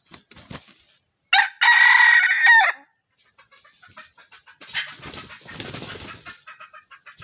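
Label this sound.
rooster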